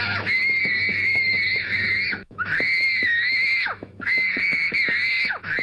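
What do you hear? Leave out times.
A small child screaming in a tantrum.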